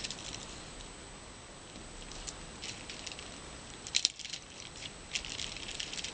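Crinkly plastic packaging handled and pulled open by hand: irregular bursts of crackling, with two sharp clicks about four seconds in.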